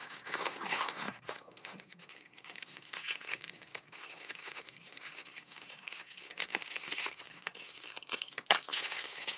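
Cardboard packaging and thin paper wrapping being handled and unwrapped: continuous rustling and crinkling with scattered sharper crackles.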